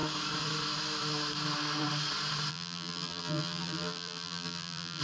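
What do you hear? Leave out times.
Engine-driven pressure washer running steadily, its engine drone under the loud hiss of high-pressure water spray.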